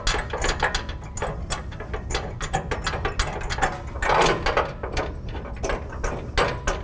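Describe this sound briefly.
Steel bolts, flat and lock washers and nuts clinking and rattling as they are handled and threaded on by hand, irregular small metallic clicks with a few louder clatters.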